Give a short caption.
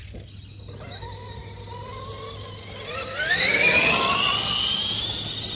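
Electric brushless RC truck motor whining as the truck drives over grass.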